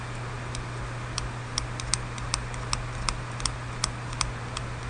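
Metal tip of a soldering iron tapping and scraping along the pins of an SSOP chip on a small circuit board: a run of sharp, light clicks about three a second, over a steady low hum.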